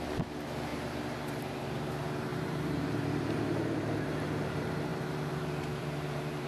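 Outdoor unit of a home-built R134a heat pump running in heating mode: the fan blows steadily under a hum of several steady tones from the variable-frequency-driven compressor. Two sharp knocks near the start.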